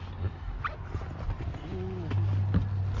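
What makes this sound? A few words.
boat seat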